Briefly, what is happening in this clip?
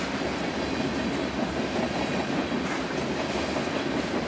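Freight cars of a mixed manifest train rolling past at speed: steel wheels running on the rails with a steady loud rumble and clickety-clack over the joints.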